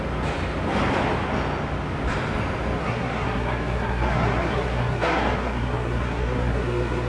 Ln., Yuanshan Rd., Zhonghe Dist. - Construction Sound
Building site, Construction Sound
Sony Hi-MD MZ-RH1 +Sony ECM-MS907
16 February, 17:59